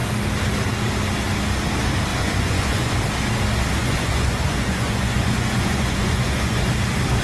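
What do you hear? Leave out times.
A steady, loud industrial boiler running.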